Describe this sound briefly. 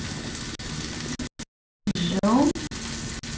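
Food sizzling steadily in the small pans of a tabletop gourmet set, an even frying hiss with a few abrupt dropouts in the recording.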